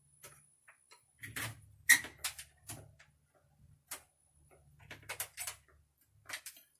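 Metal and plastic parts of an Andersen storm door handle set clicking and clacking as the handle and its plate are pushed onto the door and lined up, a scatter of sharp clicks with the loudest a little over one and a half seconds in.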